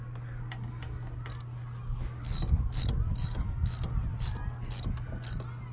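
Socket ratchet wrench clicking in repeated back-and-forth strokes, about two a second, starting about a second in. It is loosening the bolts that hold the go-kart's rear axle to the frame.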